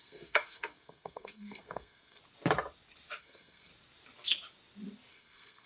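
Wooden meditation armrest board being handled and set in place: scattered clicks and taps of wood, the loudest about two and a half seconds in.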